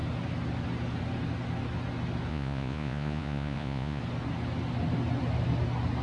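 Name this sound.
machine hum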